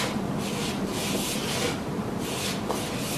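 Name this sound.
dough mixing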